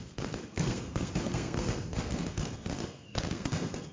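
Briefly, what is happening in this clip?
Mascletà firecrackers exploding in a dense, continuous barrage of loud bangs, with a few short whistles mixed in.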